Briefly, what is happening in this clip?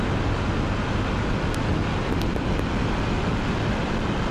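Wind rushing over the microphone at road speed, with the steady drone of a Yamaha FZ V3's single-cylinder engine cruising underneath.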